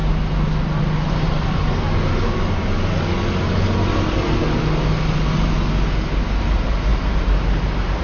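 City road traffic: a steady low engine hum from motor vehicles close by, over a continuous wash of street noise.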